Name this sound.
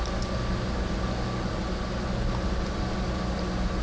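background noise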